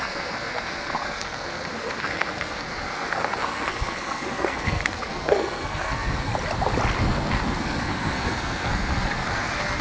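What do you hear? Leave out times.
Water splashing and lapping around a homemade bamboo kayak's hull as it is paddled, with short paddle splashes.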